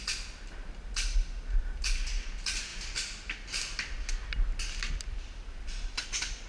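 Paintball markers firing: a string of irregular sharp pops, some in quick runs, over a steady low rumble.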